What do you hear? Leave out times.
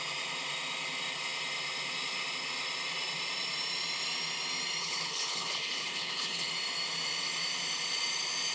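Sound recording of a DB class 225 (ex-class 218) diesel locomotive with a 2800 hp MTU TB11 engine running under power.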